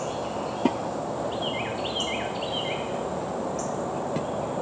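Outdoor ambience with a steady background hiss; a bird calls three times in quick succession, short falling chirps, about two seconds in. A single light knock sounds just before the first second.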